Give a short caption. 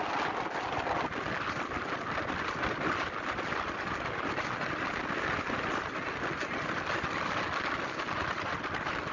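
Car driving at speed: steady engine, tyre and wind noise.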